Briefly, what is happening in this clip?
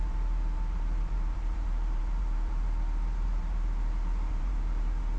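Car idling in place, a steady low rumble heard from the cabin.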